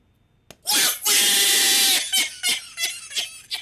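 A man's loud scream, held at one pitch for about a second, starting about a second in after a brief hush. It is followed by short, choppy bursts of voice.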